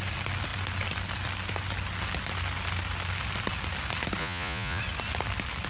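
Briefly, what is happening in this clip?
Steady rain falling, with scattered individual drops ticking sharply close by, over a low steady hum.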